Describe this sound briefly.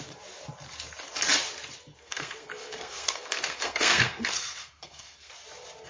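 Packaging handled and opened: a paper courier envelope, a cardboard box and bubble wrap rustling and crinkling in a series of irregular crackles.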